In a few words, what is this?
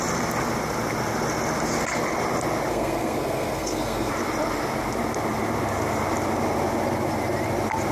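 ambient noise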